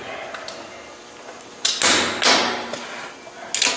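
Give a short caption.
Hammer blows on steel: a hammer striking locking pliers clamped on a cotter pin in a tank's track tension adjuster, to work the pin out. There are about eight sharp metallic knocks in three clusters, each ringing briefly.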